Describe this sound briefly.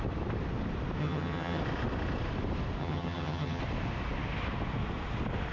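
Steady road and wind rumble of a car driving along a highway in traffic, with other vehicles' horns sounding briefly a few times.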